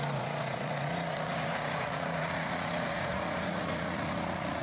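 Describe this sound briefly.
Drag race launch.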